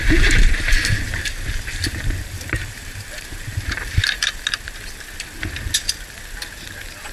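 Wind and movement rumble on a helmet-mounted camera, loudest in the first second and then easing off, with scattered light clicks and taps.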